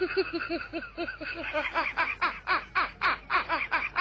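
High-pitched laughter: a long unbroken run of quick 'ha' syllables, about six a second.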